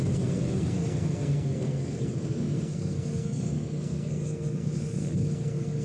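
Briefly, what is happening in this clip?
MAZ-107 city bus's diesel engine heard from inside the cabin while under way.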